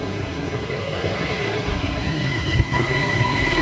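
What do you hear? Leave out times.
Electric S-Bahn commuter train pulling out of an underground station.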